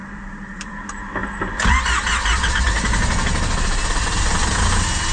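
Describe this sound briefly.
A few faint clicks.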